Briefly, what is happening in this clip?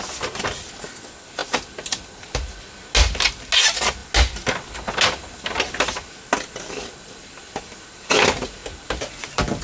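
A steady high-pitched insect drone.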